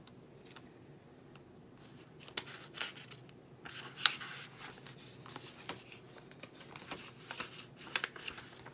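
Pages of a paperback guidebook being leafed through by hand: soft paper rustles and small flicks, busiest and loudest a few seconds in.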